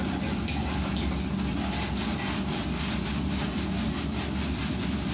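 Hands scrubbing a wet Alaskan Malamute's coat with shampoo, a rhythmic rasping rub at about three to four strokes a second that grows stronger about one and a half seconds in, over a steady low hum.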